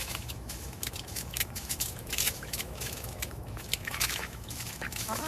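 Chickens pecking and tearing at hyacinth leaves in a tub, a run of irregular sharp clicks and crunches from their beaks. A brief call sounds near the end.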